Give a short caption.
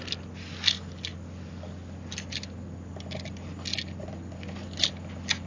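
Scattered small clicks and scrapes as a GFCI receptacle and its wires are handled, a copper wire being worked onto a terminal screw.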